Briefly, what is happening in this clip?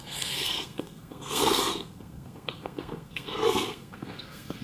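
A man eating instant noodles with a fork: slurping and chewing.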